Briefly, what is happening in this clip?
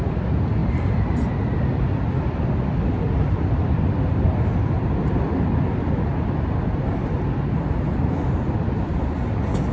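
Steady outdoor traffic rumble.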